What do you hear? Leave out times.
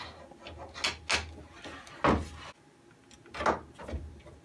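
Irregular wooden knocks and clunks, a dozen or so, with some scraping, as wooden sauna wall panels and a wood-framed infrared heater panel are handled and fitted during assembly.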